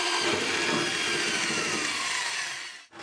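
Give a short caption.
Electric drill with a right-angle head running at speed, drilling into the combine's sheet-metal elevator housing.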